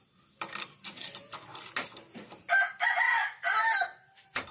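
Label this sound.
rooster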